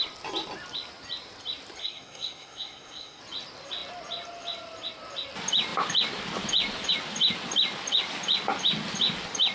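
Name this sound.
chirping animal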